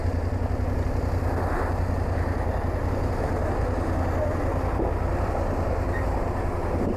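Steady low rumble of a motorcycle engine at low speed, with a heavy lorry's engine passing close alongside, over a continuous noisy wash from tyres in muddy running water.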